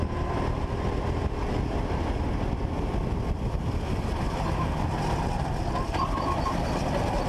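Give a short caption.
Kart engine running at speed through a lap, its faint whine rising and falling with the throttle, under a heavy, steady rumble of wind buffeting the helmet-mounted GoPro.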